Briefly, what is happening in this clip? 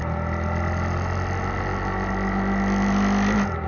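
Motorcycle engine running under way.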